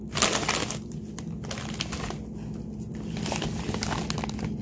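A foil-lined Lay's potato chip bag crinkling as it is handled, loudest in the first second, then lighter rustling.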